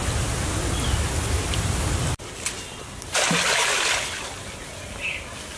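A steady low rumble that cuts off suddenly, then a single short loud splash of pond water about three and a half seconds in, as the water in a small open patch among water hyacinth is struck.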